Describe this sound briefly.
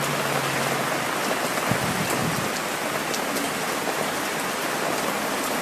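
Heavy rain pouring down steadily on the wet street, with water dripping and splashing off the edge of a cloth awning overhead.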